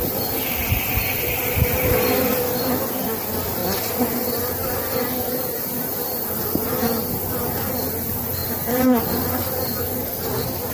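Honeybees buzzing steadily around an open wooden hive as bee-covered comb frames are handled, with a few soft knocks of wood on wood. About eight and a half seconds in, a bee buzzes loudly and briefly close by.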